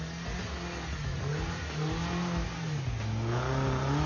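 Red Suzuki Samurai 4x4's engine revving as it works through mud, its pitch rising and falling with the throttle, dipping about three seconds in and climbing again near the end.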